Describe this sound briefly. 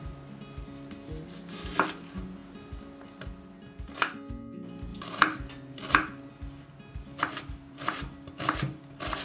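A kitchen knife chopping onion and tomato on a wooden cutting board.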